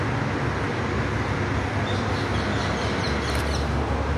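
Steady ambient noise of an open railway platform: a continuous low rumble and hiss, with a few faint high bird chirps about two to four seconds in.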